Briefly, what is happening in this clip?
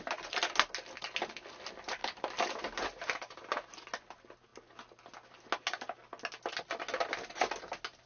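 Plastic and cardboard action-figure packaging crinkling and crackling as it is handled and pulled open, in irregular rustles and sharp clicks.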